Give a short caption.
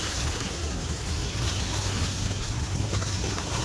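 Water jets of an illuminated fountain arcing over and splashing down onto wet paving and a shallow pool, a steady rush of falling water with a low rumble underneath.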